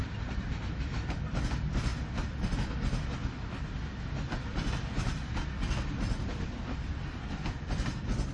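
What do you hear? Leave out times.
Freight train wagons rolling past: a steady rumble of steel wheels on the rails, with repeated clickety-clack as the wheels cross rail joints.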